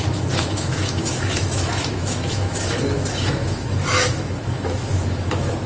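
A wooden spatula stirs thick semolina mixture in a nonstick pan, making soft scrapes and small clicks, with a short louder scrape about four seconds in. A steady low hum runs underneath.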